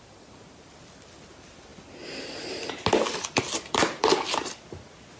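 A plastic tub being picked up and handled: a short soft rustle, then a quick run of sharp plastic clicks and crackles lasting a second or two.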